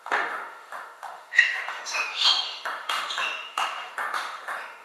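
Table tennis rally: the ball clicks back and forth off the bats and bounces on the Donic table in quick succession, about two to three hits a second, each with a short ringing ping.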